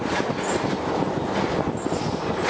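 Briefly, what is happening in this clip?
Steady mechanical din of a beam trawler's machinery running.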